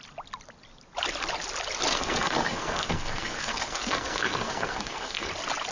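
Canoe paddling: a wooden paddle dipping and pulling through lake water, with splashing and water rushing along the hull. It starts suddenly about a second in, after a quiet opening with a few faint water sounds.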